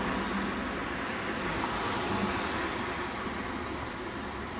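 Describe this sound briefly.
Diesel vehicle engines running amid passing traffic.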